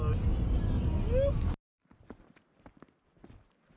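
Road noise inside a moving car's cabin, a loud steady low rumble, with a brief rising voice near the end of it. It cuts off suddenly less than two seconds in, leaving faint, scattered footsteps on a paved path.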